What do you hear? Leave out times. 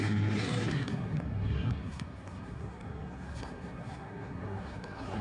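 A loud engine vehicle driving past.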